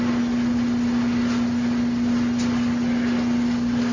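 A small motor or fan humming steadily over a constant rushing noise, with a couple of faint clicks.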